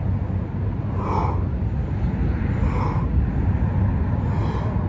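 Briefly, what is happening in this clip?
A person breathing hard during exercise.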